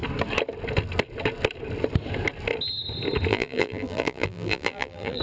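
Sports wheelchair rolling fast over a gym floor, heard from a camera on its frame: dense rattling and clicking from the frame and wheels over a rumble. There are two brief high squeaks, one about halfway through and one near the end.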